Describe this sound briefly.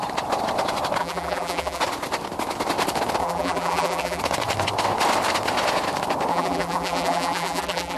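Stiff hand brush sweeping dry dirt and grit across a rubber pond liner: steady scratchy brushing broken by many short scrapes and knocks.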